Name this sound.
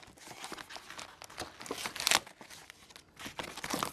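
tape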